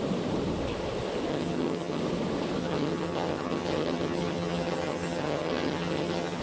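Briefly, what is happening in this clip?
River water pouring over a low dam and churning through the rapids below it, a steady, low rushing that does not let up.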